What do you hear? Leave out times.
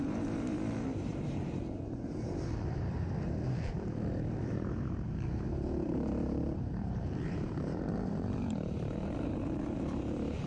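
Race car engine running hard and continuously, its revs rising and falling over and over as it accelerates, shifts and lifts through the corners.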